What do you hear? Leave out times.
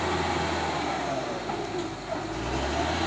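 Caterpillar D6G crawler bulldozer's diesel engine running steadily under load as it works.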